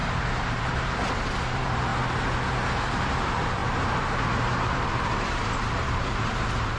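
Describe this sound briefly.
Steady drone of a motorhome cruising at freeway speed, heard from inside the cab: the 7.4-litre 454 big-block V8 of its 1988 Chevy P30 chassis holding a constant low hum under road and wind noise.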